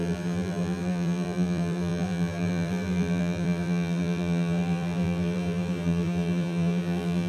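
Steady low electrical hum with a faint whir, unchanging throughout, from a background appliance or fan.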